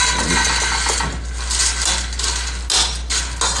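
Kitchen handling noises: a steady hiss with clinks of dishes and utensils, and one sharp clink about three seconds in, the loudest sound.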